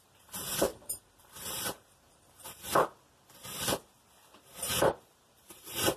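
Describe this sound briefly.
Kitchen knife chopping a red onion on a wooden cutting board.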